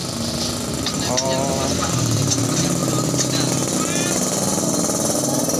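Busy outdoor market din: a motorcycle engine running over a steady background of traffic noise, with short snatches of voices.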